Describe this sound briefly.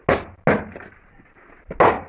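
Six sharp knocks on a decorative facade panel as it is tapped and pressed into place on a column.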